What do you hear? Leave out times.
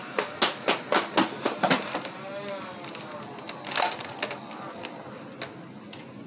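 Nerf Modulus Regulator flywheel blaster fired in short bursts: the flywheels whir up and wind down between volleys, with rapid clicks as the darts are pushed through.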